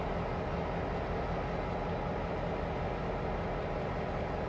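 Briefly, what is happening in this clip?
EMD diesel locomotives idling, a steady drone with an even low hum that does not change.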